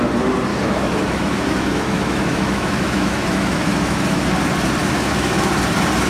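Diesel-electric locomotive engine running as the train approaches, a steady low drone.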